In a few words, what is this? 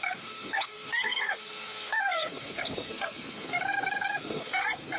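birds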